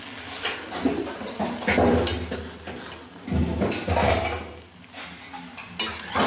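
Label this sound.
spatula and pan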